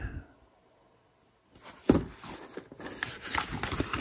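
Printed paper scenario sheets rustling and crackling as they are handled and turned over, starting a little under two seconds in.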